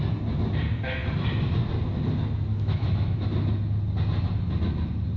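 Double-stack intermodal freight train rolling past: a steady, loud rumble of the well cars' wheels on the rails, with repeated clacks as wheels cross rail joints.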